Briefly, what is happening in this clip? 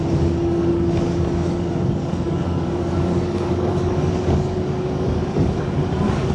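Bus interior noise while travelling at speed: engine and tyre rumble with a drivetrain whine that climbs slowly in pitch as the bus gathers speed, and a faint high-pitched squeal above it.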